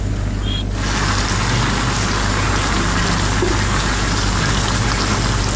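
Curry of catfish and cauliflower simmering in a frying pan: a steady bubbling hiss that sets in about a second in.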